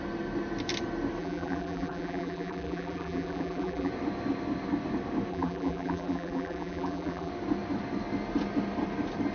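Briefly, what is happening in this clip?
Caterpillar D6 bulldozer's diesel engine running steadily with its tracks rattling, heard from inside the cab while the machine pushes trash.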